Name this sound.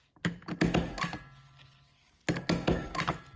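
stapler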